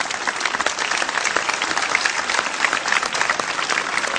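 A large crowd applauding loudly, a dense, steady mass of hand claps.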